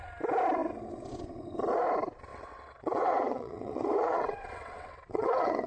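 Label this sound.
dog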